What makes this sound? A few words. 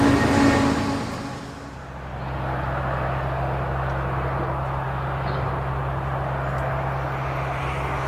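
freight train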